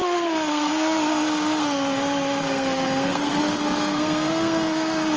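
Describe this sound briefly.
Nitro RC car's two-stroke glow engine, heard close up from a camera on the chassis, running at high revs.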